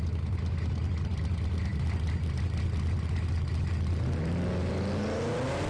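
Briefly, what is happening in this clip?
A street-race car's engine idling with a steady deep rumble.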